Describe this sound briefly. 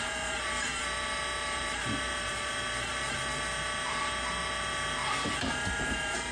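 Electric hydraulic pump of a Kabolite K988 1/14-scale RC wheel loader running with a steady whine that shifts in pitch as the boom and bucket cylinders move.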